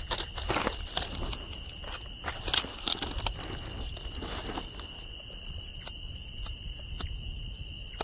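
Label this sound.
dry grass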